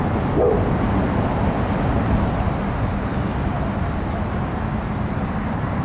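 A dog barks once, short and loud, about half a second in. After that there is only steady background noise.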